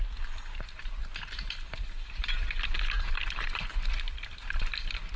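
Mountain bike rattling over a rough, stony trail: a rapid, irregular clatter of clicks and knocks from the tyres, chain and frame over a low rumble. The clatter grows denser and louder about two and a half seconds in, where the trail turns rocky.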